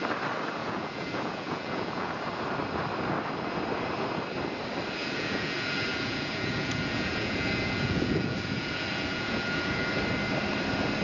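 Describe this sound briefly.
Jet engines of Airbus A320-family airliners running at high power for takeoff and climb-out, a steady dense rushing noise.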